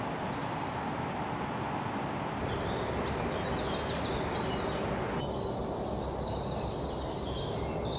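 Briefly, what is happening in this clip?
Small birds chirping and trilling over a steady hiss of outdoor background noise.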